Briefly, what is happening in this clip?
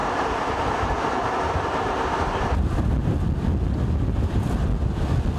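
Steady rushing roar of storm wind and rumble.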